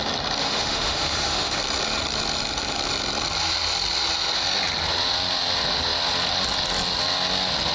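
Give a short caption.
Two-stroke gas string trimmer running at high revs, the engine pitch wavering up and down as the throttle is worked while the line cuts grass.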